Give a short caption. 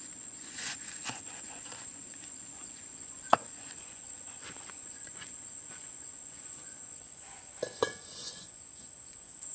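A steady high-pitched drone of insects such as crickets, with a steel cleaver knocking on a wooden chopping board now and then.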